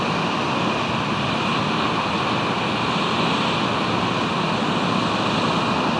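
Steady, unchanging rush of ocean surf and wind.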